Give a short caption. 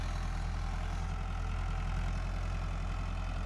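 Mahindra Arjun tractor's diesel engine running steadily under load as it drags a potato digger through the soil.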